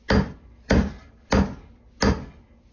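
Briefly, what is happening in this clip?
Steady hammer blows seating a Kelly Perfect axe head onto its wooden handle to close a small gap.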